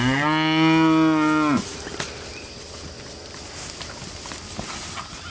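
A heifer mooing once, a long call of about two seconds that rises in pitch at first, then holds steady and cuts off sharply. A single sharp click follows shortly after.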